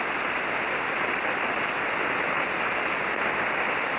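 Ham radio receiver in single-sideband mode on the 40-metre band, giving an even hiss of band noise and static with a few faint clicks. The frequency is open, with no station transmitting.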